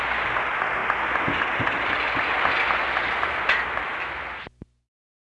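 Audience applauding, a dense patter of many hands clapping, cut off abruptly after about four and a half seconds.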